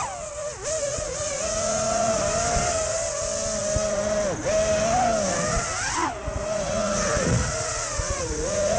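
FPV racing quadcopter's brushless motors and propellers, heard from the onboard camera: a steady high whine that dips and swoops in pitch several times as the throttle changes, over a constant rushing hiss of prop wash and wind.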